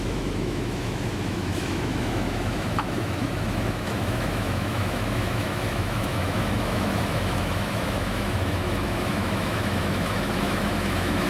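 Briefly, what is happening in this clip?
Passenger ferry Île de Vacances Premier passing close by, its engines running with a steady low hum over the rush of water churned along its hull.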